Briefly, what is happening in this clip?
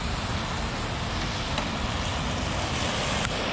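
Road traffic on a wet street.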